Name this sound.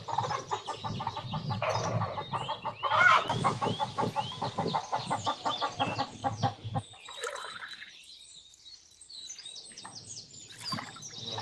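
chicken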